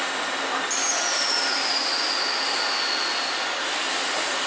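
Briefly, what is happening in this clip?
Electric train running on rails, with a steady noise of wheels and motion.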